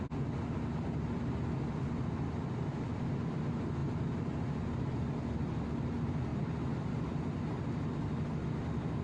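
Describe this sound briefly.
Airliner cabin noise.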